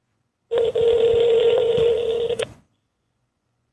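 Telephone ringback tone heard over a phone line on speaker: one steady ring about two seconds long, starting just under a second in, the sign that the called phone is ringing and not yet answered.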